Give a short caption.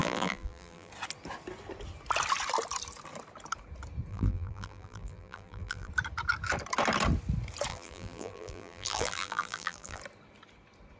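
Water splashing and sloshing in irregular bursts as a hand dips small die-cast toy cars into and out of shallow water, with drips between.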